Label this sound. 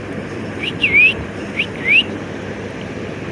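cockatiel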